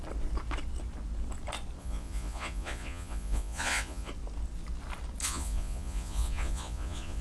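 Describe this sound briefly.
Close-miked mouth sounds of eating malatang (spicy hot pot) with wide glass noodles and mushrooms: chewing and biting, with short wet clicks and smacks scattered irregularly and a few denser runs of eating noise. A faint steady low hum sits underneath.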